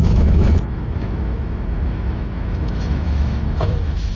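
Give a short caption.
Low rumble of a moving vehicle heard inside its cabin, with scattered small clicks and rattles.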